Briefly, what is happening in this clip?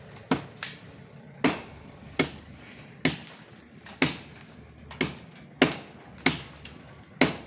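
Steady chopping into the wood of a santol tree with a hand-held blade.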